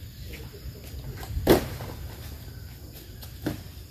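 Two short knocks, a loud one under two seconds in and a softer one near the end, over a low steady rumble.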